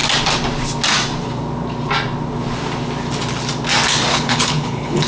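Cookie package crinkling and rustling in irregular bursts as it is handled and cookies are taken out, with a sharp crackle about a second in.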